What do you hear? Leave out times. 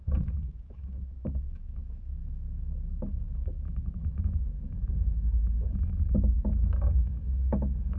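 Small boat at sea.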